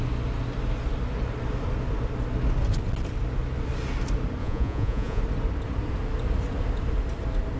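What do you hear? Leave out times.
Engine and road noise of a vehicle driving, heard from inside the cabin.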